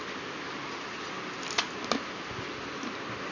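Crunching as someone bites into a piece of half-roasted edible clay: two sharp crunches about two seconds in, then a quick run of softer chewing crunches near the end.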